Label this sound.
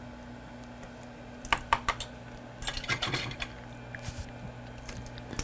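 hand tools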